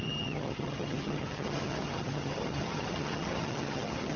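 Steady wind noise on the microphone mixed with the rush of a waterfall and river in the gorge below. A brief high whistled note sounds right at the start.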